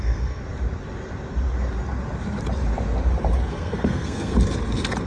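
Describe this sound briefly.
Wind buffeting the microphone in gusts.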